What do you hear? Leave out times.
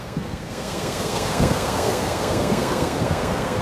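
Rough storm surf breaking and washing up a sandy beach, with wind buffeting the microphone.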